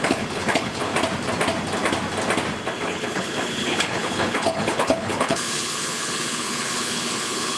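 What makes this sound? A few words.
forging hammer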